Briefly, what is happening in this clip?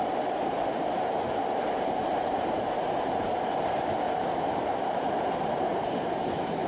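Moscow metro train of type 81-765/766/767 "Moskva" running between stations, heard from inside the passenger car: a steady, loud rumble of wheels on rail and running gear with no breaks.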